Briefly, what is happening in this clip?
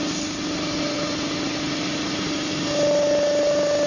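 Multi-spindle CNC wood router running: a steady spindle whine over the rush of dust extraction.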